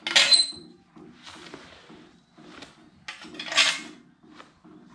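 A sheet-metal brake dust shield and caliper bracket clinking and rattling against each other and the spindle as they are fitted by hand. There are a couple of sharp metal clatters in the first second, one with a brief ring, and another clatter about three and a half seconds in.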